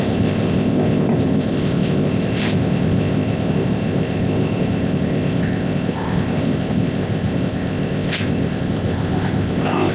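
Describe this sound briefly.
Steady low electrical hum with a faint high hiss, and a few light clicks and taps scattered through it as the LED bulb and soldering iron are handled during the repair.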